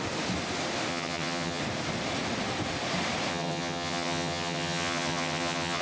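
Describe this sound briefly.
Sea surf breaking and washing against a rocky shore, a steady rushing noise, with wind buffeting the microphone.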